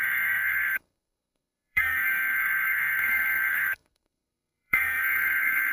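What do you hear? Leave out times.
Emergency Alert System SAME data bursts from a cable system's Required Weekly Test.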